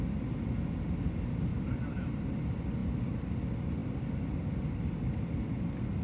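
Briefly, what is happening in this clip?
Steady cabin noise inside an Airbus A320-232 on approach: a low rumble of rushing air and its IAE V2500 turbofan engines, with a faint steady hum.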